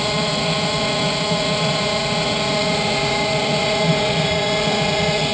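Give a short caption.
Homemade turbocharger gas turbine running steadily with no load, turning only its nylon reduction gears: a steady rushing noise with several steady whining tones over it.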